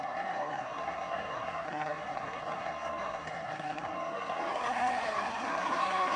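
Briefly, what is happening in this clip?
Formula Vee single-seater's air-cooled Volkswagen flat-four engine, heard onboard, running hard at high revs under power.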